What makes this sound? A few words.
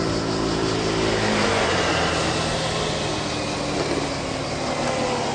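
car engine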